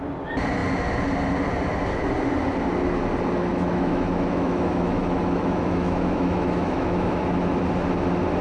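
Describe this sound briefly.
Steady hum of a JR 103 series electric train car's on-board equipment while the car stands with its doors open, heard from inside the car, with several held tones.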